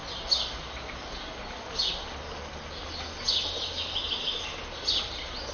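Songbird calling outdoors: short, quick downward-sliding chirps repeating every second or so, with a longer warbling phrase about three and a half seconds in, over a faint low hum.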